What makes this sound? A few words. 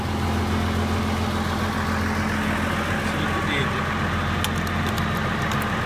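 truck engine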